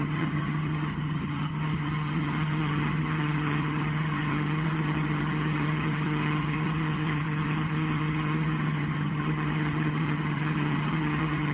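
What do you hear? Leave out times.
Gaui 500X quadcopter's brushless electric motors and propellers buzzing steadily in flight, heard from the on-board camera over a constant hiss.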